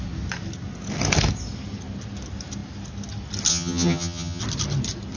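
Soft rustles and small clicks of hands pressing and patting potting soil around a plant in a plastic pot, with bangles clinking now and then. The loudest is a brief scraping rustle about a second in.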